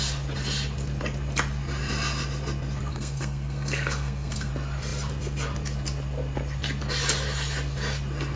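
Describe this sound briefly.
Eating sounds of soft cream cake being chewed, with frequent light clicks and scrapes of spoons against plates, over a steady low hum.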